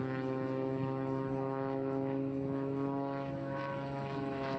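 Super Chipmunk aerobatic airplane's piston engine and propeller droning steadily in flight, the pitch easing down slightly near the end.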